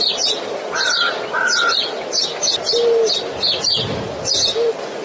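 Birdsong: short chirps repeated in quick clusters about twice a second. Two held whistles come a little over half a second in, and a few short low notes come later.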